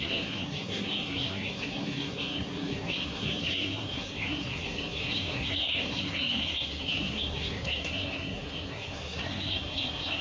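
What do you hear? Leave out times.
Many small birds chirping and twittering continuously in an outdoor chorus.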